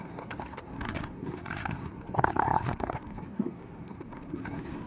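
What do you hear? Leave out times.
Kitchen knife chopping vegetables on a wooden cutting board: quick, irregular knocks of the blade on the wood.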